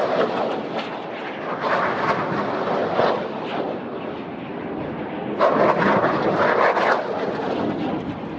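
A salvo of rockets launching: a sudden rushing roar at the start, and another about five and a half seconds in, each fading as the rockets climb away.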